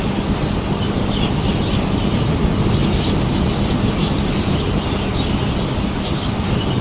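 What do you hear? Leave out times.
Caged budgerigars twittering in scattered short chirps over a steady low rumble and hum.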